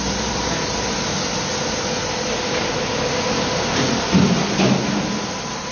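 Industrial carpet-cleaning machine running: a steady hiss with a faint constant hum, and a brief louder low sound about four seconds in.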